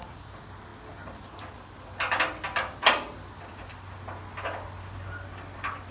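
Metal hand tools clicking and clinking against a stuck tractor fender bolt, a few scattered clicks with a small cluster about two seconds in and the sharpest about three seconds in.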